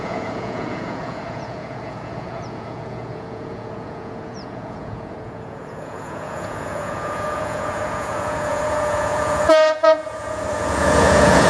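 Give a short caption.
Freight trains passing at speed.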